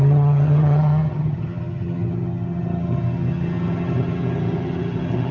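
Honda K20A2 four-cylinder engine running at steady revs on a chassis dyno, heard from inside the stripped, caged cabin. Its pitch breaks and dips briefly about one and a half seconds in, then holds steady at a slightly lower pitch.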